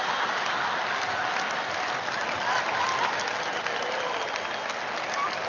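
Audience applauding steadily in a large hall, with a few scattered voices in the crowd.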